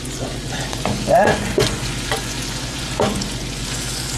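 Cooked-down ground meat sizzling steadily in a frying pan as chopped herbs and tomatoes are scraped in from a wooden cutting board, with a short scrape and a sharp click about one and a half seconds in and another knock just after three seconds.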